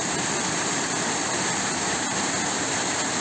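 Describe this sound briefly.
Small mountain waterfall cascading over rocks: a steady rush of water.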